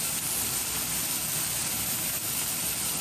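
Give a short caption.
Cabbage, bean sprouts and carrot sizzling as they stir-fry in a pan over a gas burner, a steady dense hiss throughout. A handheld blowtorch searing a slice of chashu pork adds its rushing hiss to the mix.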